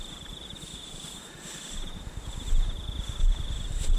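Insects trilling steadily in a continuous, finely pulsing high chorus. From about two seconds in, low rumbling bumps on the microphone join in and are the loudest sound, peaking a few times.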